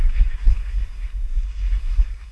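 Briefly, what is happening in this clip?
Wind buffeting a helmet-mounted action camera's microphone during a downhill ski run, a steady low rumble that rises and falls.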